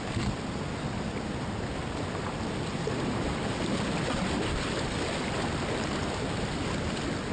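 Rushing whitewater of a river rapid heard close up from a kayak, with a few paddle-stroke splashes and wind buffeting the microphone.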